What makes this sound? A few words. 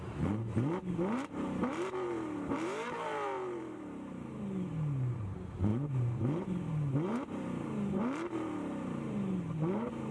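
car exhaust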